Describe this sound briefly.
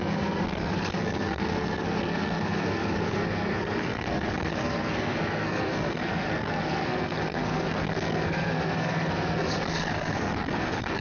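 Engine and road noise of a moving vehicle heard from inside its cabin: a steady drone with a low engine hum underneath.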